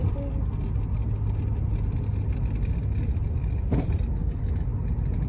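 Car driving, heard from inside the cabin: a steady low rumble of engine and road noise, with a brief click right at the start and another about four seconds in.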